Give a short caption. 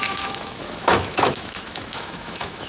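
Burning matchsticks crackling quietly, with a few sharp, irregular pops.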